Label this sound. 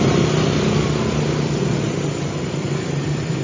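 engine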